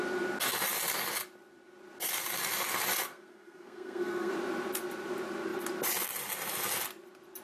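Stick-welding arc crackling in three short runs of about a second each, with a steady low hum in the gaps between them.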